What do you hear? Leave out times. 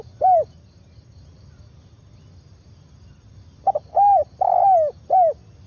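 Spotted dove cooing.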